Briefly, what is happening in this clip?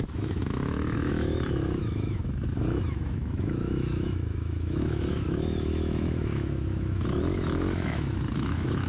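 Honda CRF dirt bike's single-cylinder four-stroke engine running at low speed, revving up and down over and over as the throttle is worked, with rattling and scraping from the bike and the undergrowth.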